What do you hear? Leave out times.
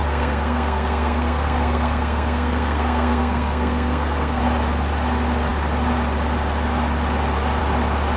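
The engine of a 1961 Case 930 tractor running steadily as the tractor drives along, heard from the driver's seat close to the upright exhaust stack: a constant low drone with an even level.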